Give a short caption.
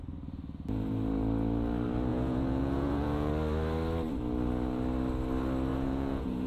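Yamaha WR155R's single-cylinder engine with an aftermarket racing exhaust running at low speed, creeping through stop-and-go traffic.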